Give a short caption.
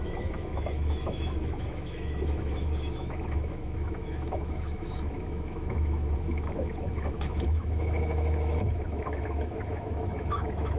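Lake water lapping against the hull of a boat sitting still on the water, under a steady low rumble.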